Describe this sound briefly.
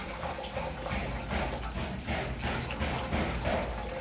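Faucet water trickling and splashing into a metal basin, with a knife blade scraping and sawing at PVC pipe and scattered clicks.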